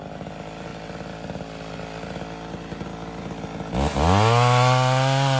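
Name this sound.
chainsaw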